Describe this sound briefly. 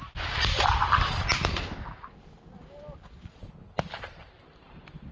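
Shotgun shots.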